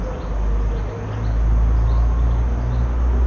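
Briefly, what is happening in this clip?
Outdoor background.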